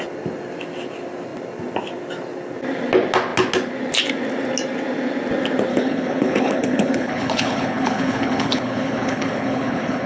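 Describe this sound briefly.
A knife cuts a sausage on a wooden cutting board with a few light taps.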